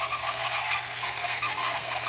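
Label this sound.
toy motor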